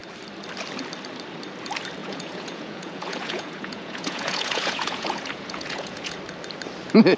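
Rushing stream water with irregular splashing, louder in the middle, as a hooked rainbow trout is played and netted at the water's edge. A couple of short vocal exclamations near the end.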